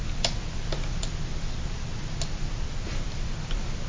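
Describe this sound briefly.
About a dozen sharp computer mouse clicks at irregular intervals, over a steady low electrical hum.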